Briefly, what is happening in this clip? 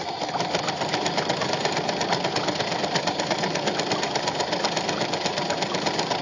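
Toy washing machine.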